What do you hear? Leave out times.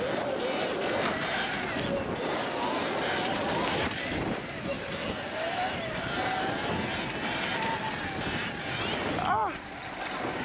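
Wind rushing over the microphone and the whine of a Sur-Ron electric dirt bike's motor. The whine wavers up and down in pitch as the bike speeds up and slows.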